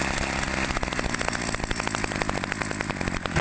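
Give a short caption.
Ryobi 2620 two-stroke brush cutter engine running at idle.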